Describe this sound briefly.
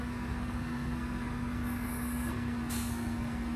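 Heavy diesel earthmoving machinery, a bulldozer and dump trucks, running steadily with a deep rumble and a steady tone that drops in and out.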